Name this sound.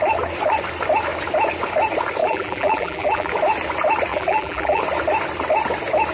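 waterhen call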